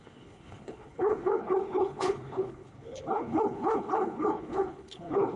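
A dog barking in quick runs of short, high yaps, about six a second, two long runs and then a brief burst near the end. A single sharp click sounds in the middle of the first run.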